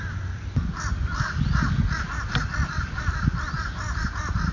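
Birds calling, a steady run of short repeated calls, over a low rumble. A single light click comes about halfway through.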